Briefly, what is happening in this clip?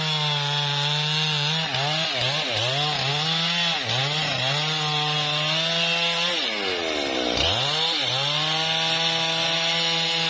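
Husqvarna 3120 XP two-stroke chainsaw cutting through a thick trembesi log under load, its engine note wavering as the chain bites.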